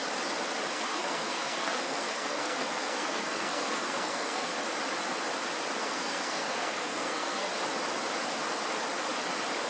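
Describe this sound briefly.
Mountain stream rushing and splashing over rocks in a small white-water cascade: a steady, even rush of water that does not change.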